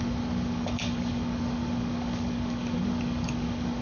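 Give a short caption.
Steady low hum with a few small clicks from a seal being pressed by hand into a Harley-Davidson Shovelhead brake master cylinder.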